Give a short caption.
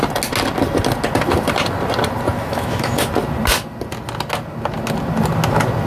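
Metal latches on a plastic enclosure's lid being worked and snapped shut: a run of light clicks and rattles.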